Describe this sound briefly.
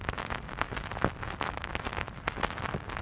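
Steady crackling noise made of many small, irregular clicks and pops over a dense hiss, starting abruptly after silence.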